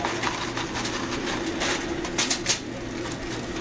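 Steady mechanical hum of a fast-food restaurant's drive-thru and kitchen, with scattered sharp clicks and a quick cluster of several clicks a little past halfway.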